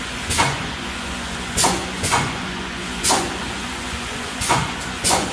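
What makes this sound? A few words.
machinery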